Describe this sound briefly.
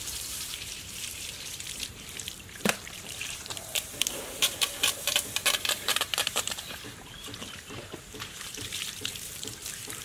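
Water from a garden hose splashing into yellow rubber boots and pouring back out as they are rinsed.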